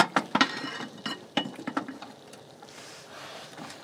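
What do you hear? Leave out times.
Rusty square steel tube being handled against a cast-iron bench vise.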